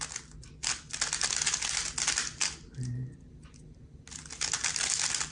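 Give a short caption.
Plastic 3x3 speedcube being turned quickly by hand.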